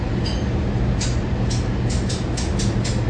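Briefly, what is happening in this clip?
Hunter Stratford 52-inch ceiling fan running with a steady low motor hum.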